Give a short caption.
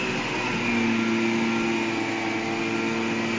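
Upright vacuum cleaner running continuously while it is pushed back and forth over carpet, a steady motor noise with a high, slightly wavering whine.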